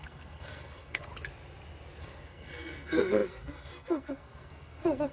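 A person's voice making short, high-pitched cries with a wavering pitch, several in quick succession starting about three seconds in. Before that there are only a low hum and a few faint clicks.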